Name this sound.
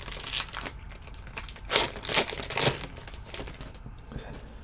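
card pack wrapper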